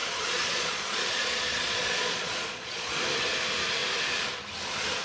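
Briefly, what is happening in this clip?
MST radio-controlled drift car running on a tiled floor: its electric motor whines while the hard drift tyres hiss as it slides. The sound comes in surges and drops out briefly several times.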